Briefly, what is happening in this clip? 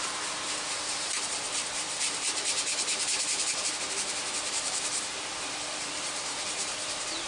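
Paintbrush strokes of acrylic paint on paper, a faint dry rubbing.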